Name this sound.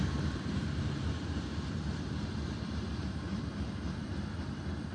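freight train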